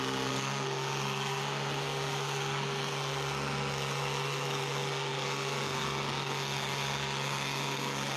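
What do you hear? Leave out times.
Oliver 1655 tractor engine running steadily under load while pulling a weight-transfer sled at a slow, held speed.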